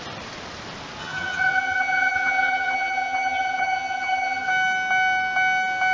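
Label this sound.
crossing bell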